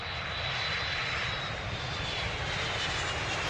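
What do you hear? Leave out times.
Jet airliner passing close by.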